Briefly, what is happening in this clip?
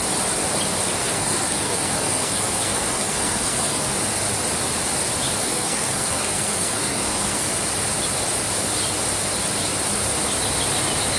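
Steady summer rain shower falling on grass.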